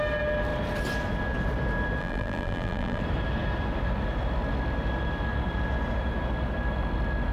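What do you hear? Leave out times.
TEP70BS diesel locomotive running as it pulls away, its V16 diesel engine noise carrying a steady high whine and slowly getting quieter.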